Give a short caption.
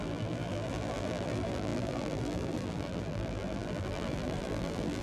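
Freight train of enclosed autorack cars rolling past at close range: a steady heavy rumble and rattle of the cars, with steel wheels clacking now and then over the rail joints.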